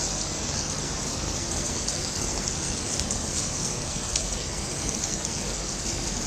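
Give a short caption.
Steady rain falling on paving, trees and buildings: an even, unbroken hiss of rain.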